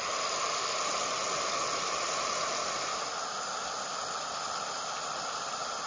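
Fish chunks deep-frying in hot oil in a pan on a canister camp stove: a steady sizzle mixed with the hiss of the gas burner.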